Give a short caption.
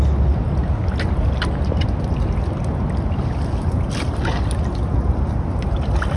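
Floodwater sloshing and gurgling as a wooden pole is jabbed into a clogged drain under leaf litter, with a few short splashes.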